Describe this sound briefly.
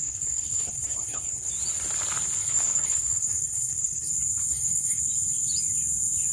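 Rural outdoor ambience.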